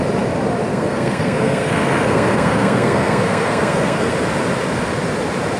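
Pacific Ocean surf breaking and washing up a sandy beach, a steady rushing that swells a little about one and a half seconds in.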